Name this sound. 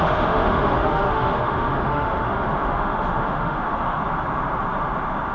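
traffic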